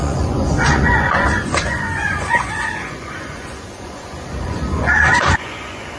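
Round aluminium baking pans being slid and shifted across a tiled counter: a low scraping rumble with the metal rims ringing at a steady pitch, in two spells. A few light knocks come in the first spell, and a sharp clack near the end marks the second.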